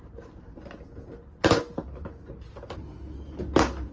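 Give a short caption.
Plastic retaining clips of a Toyota Tacoma rear bumper's trim piece popping loose as the trim is pulled up by hand.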